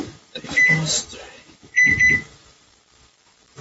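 Microwave oven keypad beeping as its buttons are pressed to set a defrost: one beep at the start, another just under a second in, then three quick beeps about two seconds in.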